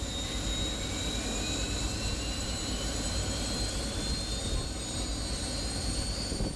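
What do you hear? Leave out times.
Miss Geico offshore powerboat's turbine engines starting up.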